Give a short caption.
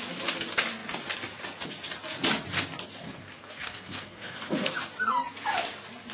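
Whippet puppies crinkling and rustling newspaper as they scramble over it.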